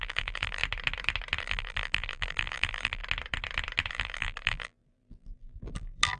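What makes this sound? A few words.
mechanical keyboard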